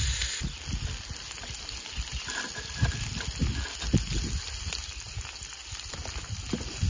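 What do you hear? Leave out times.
Lamb chops sizzling in a frying pan on a rocket stove.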